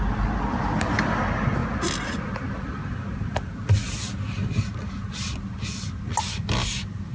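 A few sharp taps and clicks from fingers on a dashboard-mounted TomTom touchscreen and the hand on the dash, the loudest about three and a half seconds in, over a low steady hum.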